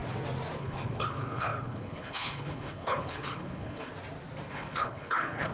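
Steel ladle clinking against large steel cooking pots as curry is scooped out: about six sharp, ringing metal clinks spread over a few seconds, over a low steady background.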